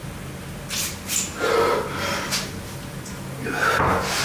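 A man breathing hard and gasping with effort during a sledgehammer lever hold. About four seconds in there is a single heavy thump as the weights are set down on the floor.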